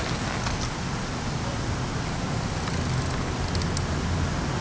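Steady road traffic noise, the low rumble of passing cars.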